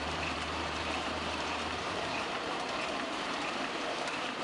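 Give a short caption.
Small sheet-fed offset printing press running, a steady rhythmic mechanical clatter of its rollers and paper feed, with a low hum that comes and goes.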